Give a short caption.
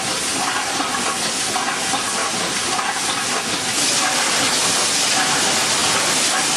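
Total closure shrink-wrap packaging machine running, a steady, even rush of machine noise strongest in the upper range.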